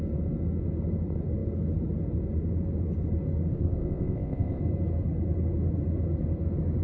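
Jet airliner cabin noise in cruise, heard from a window seat over the wing: a steady low rumble of the engines and airflow, with faint steady whining tones above it.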